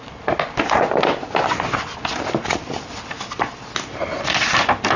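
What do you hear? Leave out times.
Paper rustling and crackling as folded instruction-manual sheets are handled and unfolded, in three spells.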